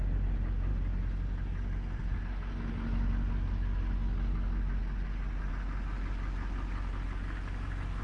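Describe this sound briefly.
M1008 CUCV pickup's 6.2-litre diesel V8 idling steadily.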